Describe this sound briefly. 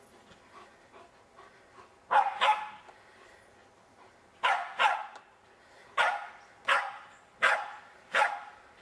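West Highland white terriers barking.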